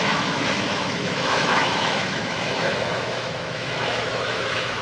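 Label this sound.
jet engine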